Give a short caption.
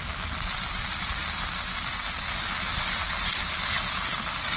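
Liver pieces with onion, tomato and green chilli sizzling in a black pan over a wood fire, stirred with a wooden spoon that scrapes the pan.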